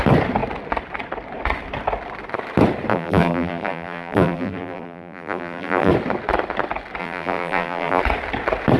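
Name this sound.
fireworks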